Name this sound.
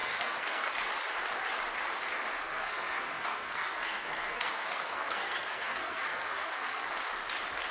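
audience applause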